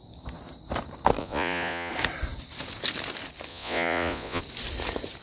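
Chicken of the woods bracket fungus being pulled and broken off a fallen log by hand: irregular snaps and tearing, with rustling of leaves and twigs.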